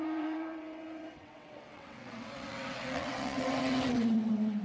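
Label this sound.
race car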